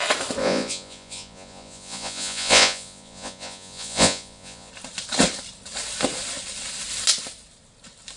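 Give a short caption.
A taped cardboard parcel being cut and torn open.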